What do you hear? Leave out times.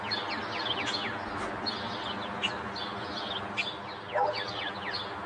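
Birds chirping in a rapid run of quick falling chirps, over a steady low hum.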